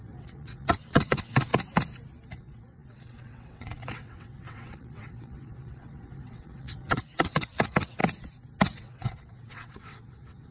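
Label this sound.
nail gun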